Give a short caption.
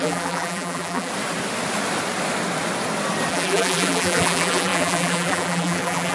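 Sea surf washing and breaking over shoreline rocks, a steady rushing wash of water.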